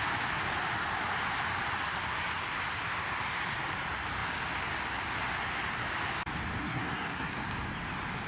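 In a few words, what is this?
jet engine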